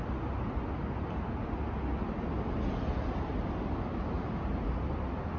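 Steady road-traffic noise, a continuous low rumble and hiss without any single passing event.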